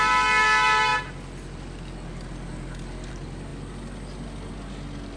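A car horn sounding in one long, steady blast that cuts off a little under one and a half seconds in. After it comes the steady low rumble of the car's engine and road noise, heard from inside the cabin.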